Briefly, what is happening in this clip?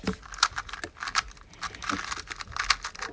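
Dayan Tengen 2x2 speed cube being turned rapidly by hand during a timed solve.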